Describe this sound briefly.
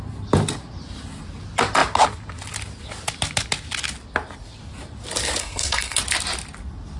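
Potting mix and akadama granules being handled in a small plastic pot.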